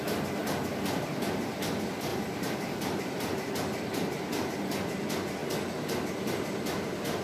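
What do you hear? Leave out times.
A Windmöller & Hölscher Matador S flat/satchel paper bag making machine with in-line printer running: a loud, steady mechanical din with a fast, even clatter.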